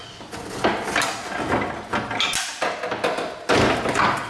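Handling noise from a Jeep Liberty's plastic grille backer panel being worked into place: about half a dozen irregular clicks and knocks with rubbing and rustling between them, the sharpest knock about two and a half seconds in.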